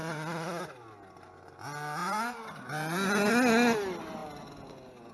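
Zenoah G320 32cc two-stroke engine with a race-ported head on a 1/5-scale Redcat Rampage MT, running at high revs, dropping off throttle about half a second in, then revved up twice with the pitch rising, loudest about three and a half seconds in. It falls away again and settles back to steady high revs near the end.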